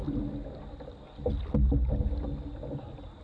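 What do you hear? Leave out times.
Canoe paddle strokes.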